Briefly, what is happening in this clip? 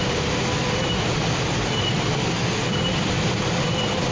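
Steady rushing of a nearby forest stream.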